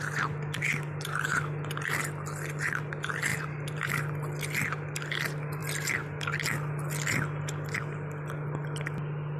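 Freezer frost being crunched in a steady rhythm, about two crisp crunches a second, stopping about seven and a half seconds in. A steady low hum runs underneath.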